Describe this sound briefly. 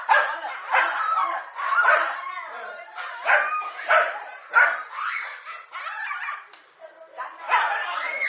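A pack of dogs barking and yelping over and over, excited barking at a snake they are attacking.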